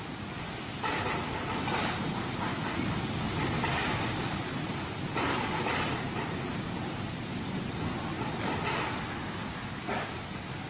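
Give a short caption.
Super cyclone winds roaring steadily through trees, with heavy rain.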